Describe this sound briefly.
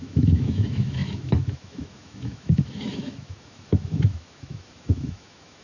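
Dull handling thumps and a few sharp metallic clinks as an aluminium saucepan lid is shifted and lifted off a pan of rice soaking in water.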